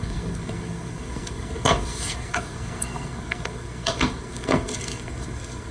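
Sharp clicks and knocks of a plastic surfboard fin being worked into its FCS fin box: five of them between about two and five seconds in, the first the loudest, with quiet room tone between.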